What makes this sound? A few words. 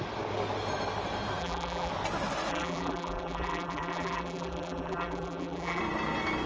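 crossing bell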